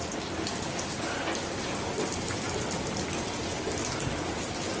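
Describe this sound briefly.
Rain falling steadily onto a flat concrete rooftop standing in water: an even splashing hiss with many small drop ticks.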